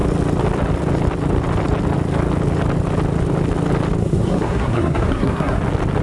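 ATV engine running steadily while the quad rides along a dirt trail.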